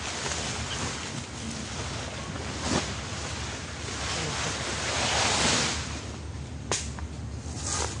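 Wind buffeting the microphone and rushing through the surrounding trees, swelling about four and a half to five and a half seconds in and easing off, with a few sharp knocks near the end.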